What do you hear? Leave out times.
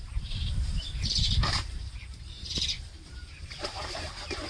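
Birds chirping in the background.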